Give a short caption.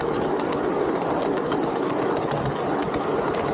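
Ride-on miniature railway locomotive running along its track with a steady running noise.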